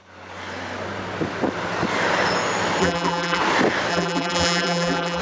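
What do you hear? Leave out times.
Downtown street traffic.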